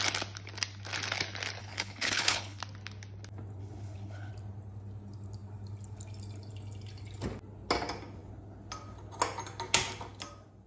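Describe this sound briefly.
Plastic instant-ramen packet crinkling and rustling as it is torn open and handled and the noodle block is pulled out, over a steady low hum.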